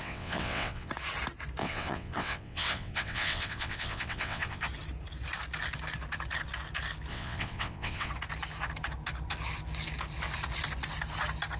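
Wet concrete with coarse gravel being pushed and spread with a concrete rake and smoothed with a hand float: a stream of irregular sharp scrapes and gritty clicks, over a low steady hum.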